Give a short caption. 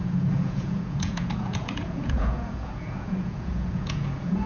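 Computer keyboard being typed on: irregular keystroke clicks, a few at a time with short pauses between, over a steady low hum.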